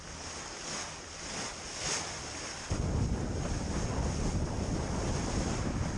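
Water rushing and splashing along the hull of a sailing yacht under way, with wind buffeting the microphone. About two and a half seconds in, the low wind rumble gets suddenly much louder.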